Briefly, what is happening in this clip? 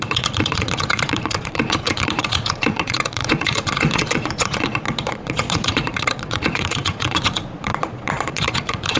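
A steady stream of keystrokes typed on a 60% mechanical keyboard with stock Matrix Lab FFF linear switches, thick PBT keycaps, a 1.5 mm brass plate and a solid aluminium case.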